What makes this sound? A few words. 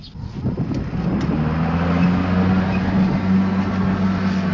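engine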